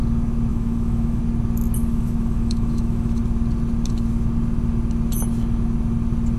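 A steady low hum runs throughout. A few faint, light metal ticks come from tweezers picking small pins out of a plastic pin tray and handling a dimple lock cylinder.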